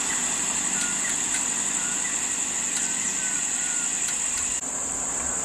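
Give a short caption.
Steady, high-pitched drone of an insect chorus, with scattered short chirps.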